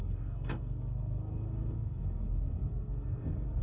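Chrysler Town & Country minivan's V6 engine pulling under acceleration, heard from inside the cabin, with one sharp click under a second in. The driver notes a slight miss at low revs that clears above about 2,000 rpm, which he puts down to it probably needing a tune-up.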